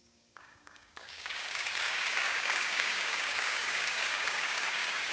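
Audience applause: a few scattered claps about half a second in, swelling within a second or two into steady, full clapping.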